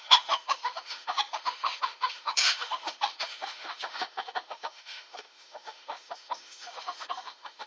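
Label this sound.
chicken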